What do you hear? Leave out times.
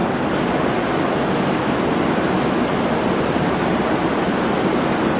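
Steady, even rushing noise of an E7 series Shinkansen standing at the platform with its systems running, unchanging throughout.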